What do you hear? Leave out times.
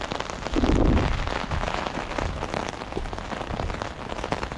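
Rain pattering on an open umbrella overhead, a dense, steady tapping of drops on the fabric.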